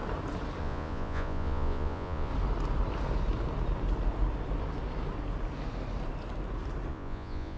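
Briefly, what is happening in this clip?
A car driving past on a cobblestone street.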